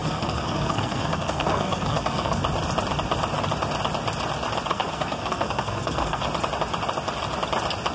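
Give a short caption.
Steady heavy rain: a dense patter of drops hitting a surface.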